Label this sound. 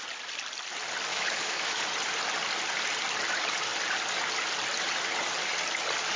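river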